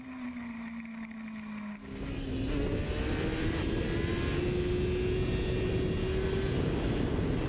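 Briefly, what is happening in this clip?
Sport motorcycle engine heard from an onboard camera at speed, its note climbing and falling as the rider opens and closes the throttle.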